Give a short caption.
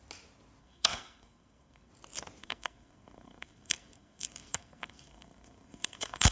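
Short scratching strokes of a hand tool working over an engraved piece of jewellery.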